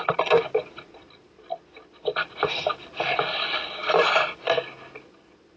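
A metal fork clinking and scraping against a ceramic bowl while stirring and mashing moist dog food, in irregular bursts of taps and scrapes that stop near the end.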